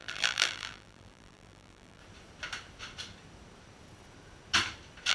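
A Nerf foam-dart blaster being cocked and fired, with a string of sharp plastic clacks and pops: a quick cluster at the start, two fainter ones in the middle and two loud ones near the end.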